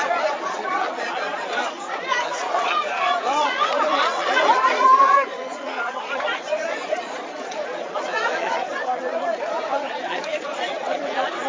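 Sideline crowd of rugby spectators talking and calling out over one another, several voices overlapping, with one loud drawn-out shout about halfway through.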